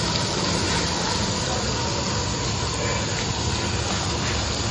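Steady, even rushing hiss of a portable gas-cylinder burner's flame heating a pot of chicken and taro curry.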